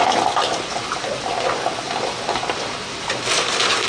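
Water boiling in a stockpot as king crab legs are put into it, with a few sharp clicks near the end.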